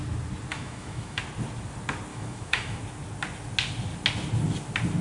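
Chalk writing on a chalkboard: a string of faint, short chalk taps and strokes, about one every half second, as a word is written.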